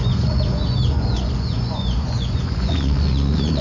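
Red junglefowl chicks peeping: a quick run of short, falling high chirps, about four a second, with a steady high insect drone behind.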